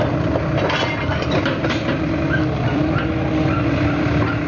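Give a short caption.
Tracked excavator's diesel engine running steadily, with a few sharp knocks.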